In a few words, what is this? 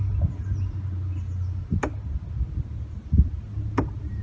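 dartboard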